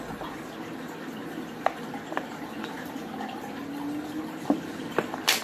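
Someone drinking from a plastic water bottle: a few sharp clicks of the plastic, then a louder crackle of the bottle near the end.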